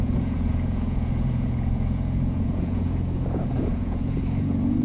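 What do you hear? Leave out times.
Outboard motor of an inflatable boat running steadily.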